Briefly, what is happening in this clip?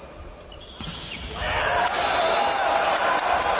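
Indoor volleyball rally: sharp thuds of the ball being struck, under shouting from spectators and players that echoes in a large sports hall.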